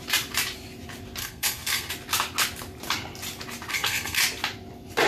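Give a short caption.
Kitchen shears snipping and cracking through the shell of a cooked crab leg.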